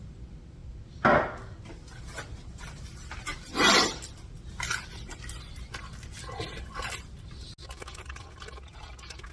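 A sharp knock about one and a half seconds in and a short rasp about three and a half seconds in, then a bite into thin, crispy pizza crust with faint crunching and chewing.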